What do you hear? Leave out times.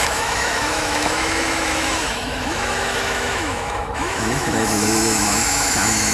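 Small electric motors of a Huina RC excavator whining in short spells, each rising in pitch, holding and falling away as the arm and bucket move and the upper body swings.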